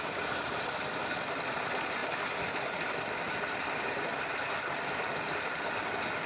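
Tubewell water pouring steadily from its outlet pipe into a concrete tank, a constant rushing and churning of water.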